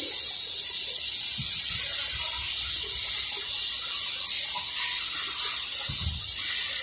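A steady high hiss, with a few faint low knocks.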